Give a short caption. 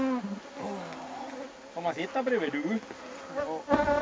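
Flying insects buzzing close by, in several passes whose pitch rises and falls as they come near and move off, with a few sharp clicks in between.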